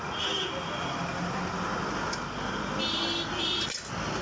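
Busy road traffic with two short vehicle horn toots, the first about half a second in and the second around three seconds in.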